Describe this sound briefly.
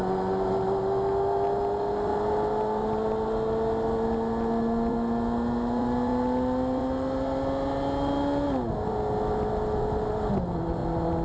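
Suzuki Hayabusa's inline-four engine heard from the rider's seat.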